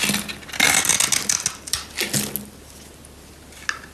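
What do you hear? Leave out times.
Knife blade shaving thin flakes off a bar of dry, brittle soap.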